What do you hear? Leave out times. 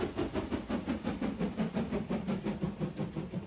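BR Standard Class 4MT 2-6-4 tank locomotive working hard under power.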